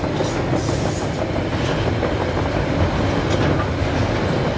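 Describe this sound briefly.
Long freight train's wagons rolling past with a steady rumble and the clickety-clack of wheels on the rails.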